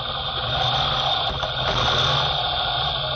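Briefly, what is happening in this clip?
Motorcycle engine running on the move.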